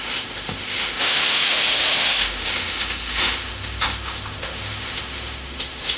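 Tissue paper rustling and a cardboard box being handled and opened, with a longer burst of rustling about one and a half seconds in, then a few sharp taps and clicks of cardboard.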